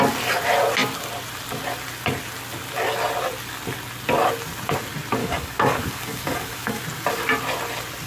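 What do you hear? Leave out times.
Wooden spoon stirring and scraping diced onion, garlic and ginger around a nonstick frying pan, with irregular scrapes and taps over a light sizzle of oil.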